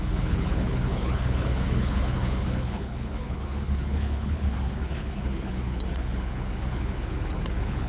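Supercar engines idling: a steady low rumble over a broad wash of outdoor noise, with a few faint clicks late on.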